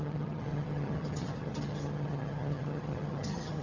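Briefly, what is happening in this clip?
Metal tongs and a wire skimmer clinking and scraping against a stainless steel pot as blanched broccoli is scooped out of the water, with scattered clinks over a steady hum.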